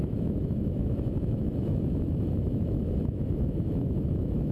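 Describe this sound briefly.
Loud, steady rumble of a car travelling at highway speed: road and wind noise at the microphone, with no other distinct sounds.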